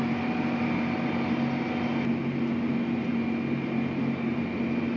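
Farm tractor running steadily, heard from inside its cab: a constant engine hum with a thin high whine over it.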